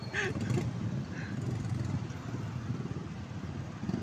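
Motorcycle engines running at low revs, with traffic noise mixed in: a steady low rumble.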